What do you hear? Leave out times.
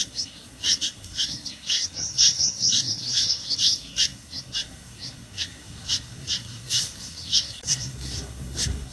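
Bulbul nestlings begging to be fed.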